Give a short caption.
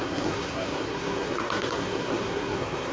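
Small baked-clay pots being snapped apart by hand and crunched between the teeth.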